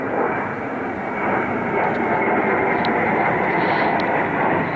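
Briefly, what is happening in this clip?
Jet airliner passing high overhead.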